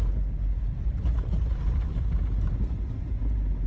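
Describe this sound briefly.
Steady low rumble of a car's engine and tyres on a slushy, snow-covered road, heard from inside the cabin, with a few short hissing swells now and then.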